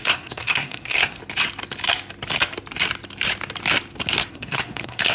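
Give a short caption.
Pepper mill grinding black peppercorns over raw chicken, a fast continuous run of dry clicks.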